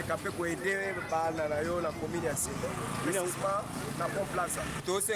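A man talking in the street, over a steady low drone of vehicle engines.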